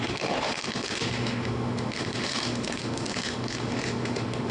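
Foil wrapper of a trading card pack crinkling in the hands as it is opened, a run of irregular crackles.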